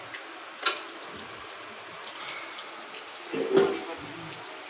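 Steady hiss of water, with a sharp click about a second in and a louder knock just before four seconds.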